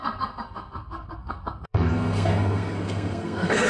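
A person laughing in quick, rhythmic bursts that fade away; after a sudden cut, a steady low hum, then near the end a loud, wavering high-pitched cry that falls in pitch.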